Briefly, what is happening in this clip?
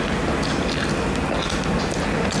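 A person eating by hand close to the microphone.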